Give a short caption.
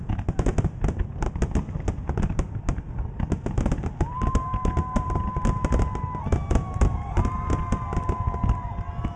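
Fireworks going off in a dense barrage.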